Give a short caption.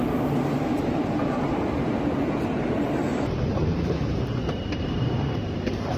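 Madrid Metro train running along the platform, its motors giving a steady pitched hum that pulses slightly.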